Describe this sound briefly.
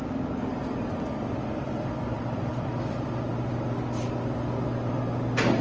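LeBlond Regal 36-inch engine lathe running under power with a steady low hum, smooth and quiet.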